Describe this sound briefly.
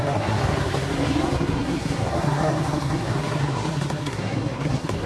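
Boss Hoss motorcycle's 632 cubic-inch big-block Chevrolet V8 idling steadily.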